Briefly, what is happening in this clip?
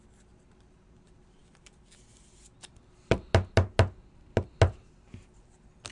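Sharp knocks of a rigid plastic card holder (top loader) against the table as a card is put into it.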